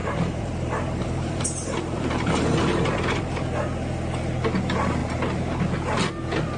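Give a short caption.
JCB 3DX backhoe loader's Kirloskar diesel engine running steadily, with scraping and a few sharp knocks as the backhoe bucket digs into soil and stones.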